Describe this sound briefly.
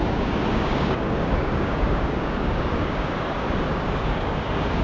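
Ocean surf breaking and washing up the beach, a steady rushing noise with wind buffeting the microphone. The sound shifts abruptly in brightness several times, where the footage is cut.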